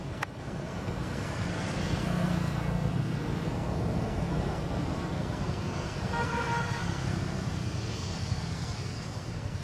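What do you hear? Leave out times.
A motor vehicle passing.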